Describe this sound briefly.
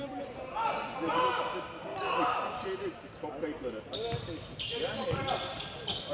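Basketball game sounds in a large gym: a ball bouncing on the hardwood court again and again, with players' voices calling out.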